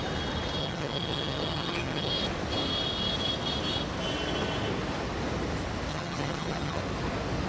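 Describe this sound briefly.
Container freight train wagons running along the rails, a steady noisy rumble mixed with road traffic from the roads alongside.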